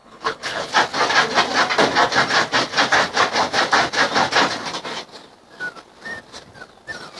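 A rapid rhythmic rasping, about five strokes a second, for about four seconds, then a few short, high whines from a Cavalier King Charles spaniel near the end.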